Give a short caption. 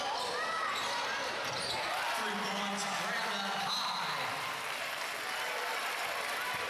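Live basketball game in an arena: steady crowd chatter and shouts in the hall, with the ball bouncing on the hardwood floor as players dribble up the court.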